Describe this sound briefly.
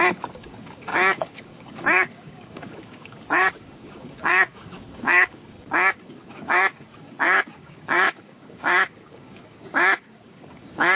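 A bird calls over and over.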